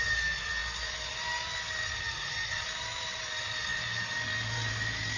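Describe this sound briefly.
Electric car polishing machine running steadily with a high motor whine while it buffs rubbing compound into the paint; its pitch wavers slightly as it works, over a low rumble that swells and eases.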